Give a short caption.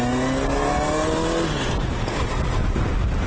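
Yamaha XJ900S Diversion's inline-four engine pulling away.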